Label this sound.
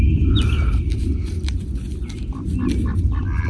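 bird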